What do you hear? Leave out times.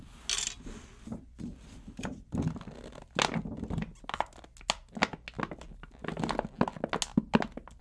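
Hands handling a 10-inch tom fitted with a new clear Evans head, rubbing and pressing on the plastic head and shifting the shell and rim.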